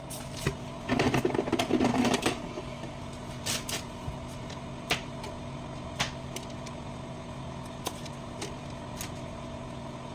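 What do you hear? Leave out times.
Kitchen preparation sounds over a steady hum: scattered clinks and knocks of dishes and a plastic blender jar as ingredients are put into it.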